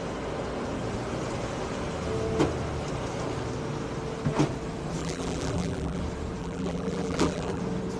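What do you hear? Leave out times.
Concrete mixer pump running: a steady machine hum from its mixing drum and pump.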